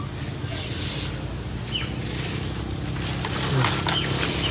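Insects in the vegetation droning steadily at a high pitch, with a few faint short chirps over the top.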